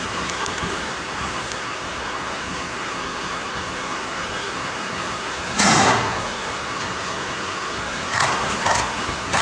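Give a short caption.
Steady hiss of rain pouring on a riding hall's tin roof, with a cantering horse's hoofbeats on the sand arena floor.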